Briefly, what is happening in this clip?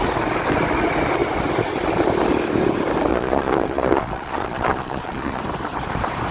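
Steady noise of a vehicle moving through busy road traffic, with wind buffeting the microphone.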